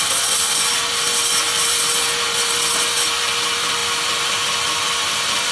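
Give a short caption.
Sawmill bandsaw blade cutting lengthwise through a pine cant on the carriage: a continuous loud hissing rasp of the blade in the wood, over a faint steady hum. The sharp top of the cutting sound shifts several times as the cut goes on.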